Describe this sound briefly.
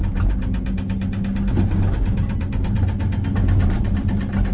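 Excavator-mounted hydraulic rock breaker hammering into rock with rapid, even blows, over the excavator's diesel engine running steadily under load, heard from inside the cab.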